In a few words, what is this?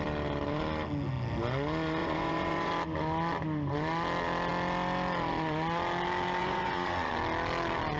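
car engine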